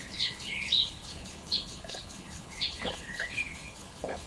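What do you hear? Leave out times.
Small birds chirping faintly: a scattered run of short, high chirps with a few brief whistled notes.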